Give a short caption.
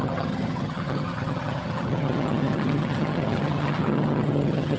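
BMW R1200GS Adventure's flat-twin boxer engine running steadily at low revs.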